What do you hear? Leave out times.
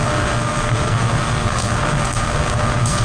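Steady, loud low hum of a motor or fan-like background noise.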